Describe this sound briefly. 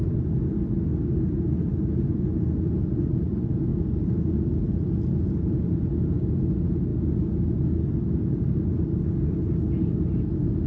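Boeing 737-800's CFM56-7B engines at takeoff thrust, heard inside the cabin over the wing.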